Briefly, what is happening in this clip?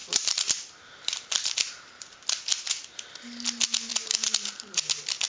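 A QiYi Thunderclap v1 3x3 speedcube turned fast one-handed: rapid runs of plastic clicking and clacking as the layers snap round, broken by short pauses between runs.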